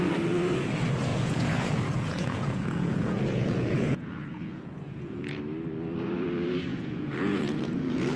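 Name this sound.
motorcycle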